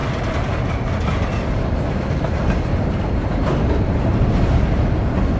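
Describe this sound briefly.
Freight cars rolling slowly past on the rails: a steady rumble of wheels.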